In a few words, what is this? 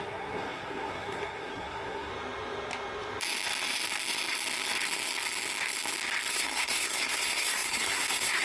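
arc welder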